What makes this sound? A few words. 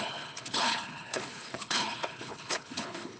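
knife cutting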